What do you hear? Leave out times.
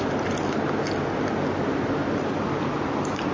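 A person chewing crunchy dry snacks, with faint, irregular crunches over a steady low hum.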